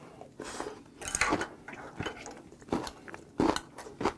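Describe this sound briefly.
A person chewing mouthfuls of ox-blood hangover soup (seonji haejangguk) and rice with mouth sounds picked up up close.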